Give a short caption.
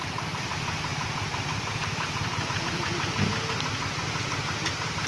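Irrigation water-pump engine running steadily, a continuous low hum.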